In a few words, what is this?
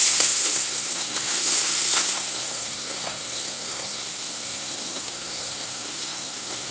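frying food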